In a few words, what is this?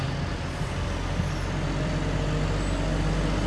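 garbage truck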